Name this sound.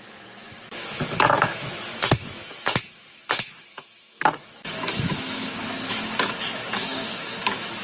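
wooden chair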